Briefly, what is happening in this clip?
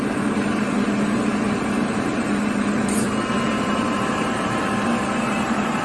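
Kaeser SK27T screw air compressor running with a steady hum.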